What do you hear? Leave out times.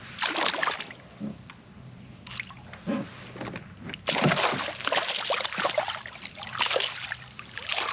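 A small hooked speckled trout splashing at the surface beside a kayak as it is reeled in and scooped up in a landing net.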